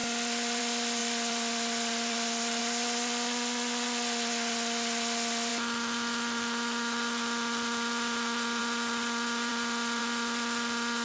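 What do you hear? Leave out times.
Beck Technologies 4 lb thrust Thermojet, a valveless pulsejet running on propane: a loud, steady pitched drone rich in overtones.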